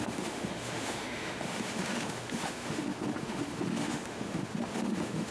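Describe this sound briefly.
A mermaid snake tail and its skin being handled, giving irregular rustling, scraping and light knocks.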